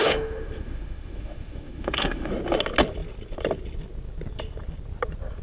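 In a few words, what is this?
airsoft gun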